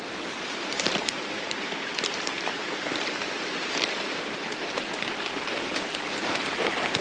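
Footsteps crunching and twigs snapping through dry bush leaf litter, over a steady rush of flowing creek water that grows a little louder toward the end.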